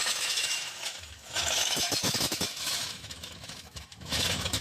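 Metallic clinking and rattling of lug nuts and tools being handled while a steel wheel is refitted onto its studs, with a quick run of sharp knocks about two seconds in.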